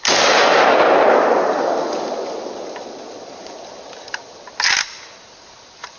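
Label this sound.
rifle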